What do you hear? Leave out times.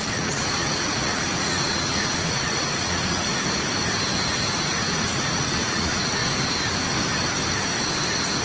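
Forest ambience: a steady rushing hiss with insects trilling at a high pitch.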